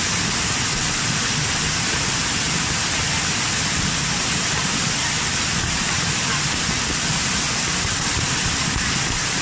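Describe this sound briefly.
Small rocky waterfall and falling rain making a steady rushing hiss.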